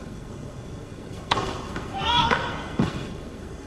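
A tennis serve struck with a sharp crack, followed about half a second later by a short shouted call that rises and falls in pitch, then a dull thud of the ball about a second after the hit, all with the echo of an indoor arena.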